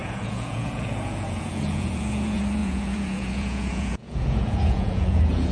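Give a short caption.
Ferrari California's V8 running at low speed in street traffic, with a couple of brief light revs.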